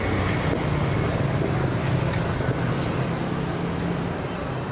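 Steady loud roar and hiss of gas burners under bánh xèo (Vietnamese crispy pancake) pans, with a low hum beneath it.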